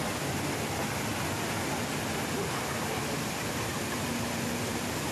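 Steady rush of falling water from the Rain Vortex, a tall indoor waterfall pouring down into the dome.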